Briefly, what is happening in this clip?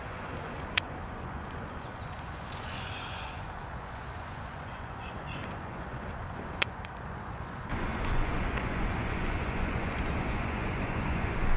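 Someone blowing on smouldering tinder to coax it into flame: a steady breathy rush, with a few sharp snaps.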